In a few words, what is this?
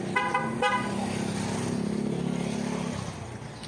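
car horn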